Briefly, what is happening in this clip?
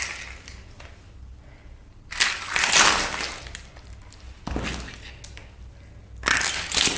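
Empty eggshells cracking and crunching under high-heeled shoes on a hard tile floor, in repeated bursts of crackling as the feet step and grind, with heels knocking on the tile.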